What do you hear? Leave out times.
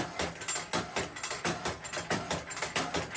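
Hand-operated bandsaw-mill blade tooth setter being worked tooth by tooth.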